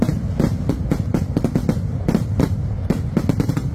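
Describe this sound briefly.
Kerala koothu vedikkettu fireworks barrage.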